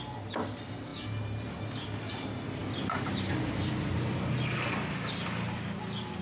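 Electrical tape being unwound from a wire splice by hand: rustling with two sharp clicks, louder for a moment about halfway through. Birds chirp in the background.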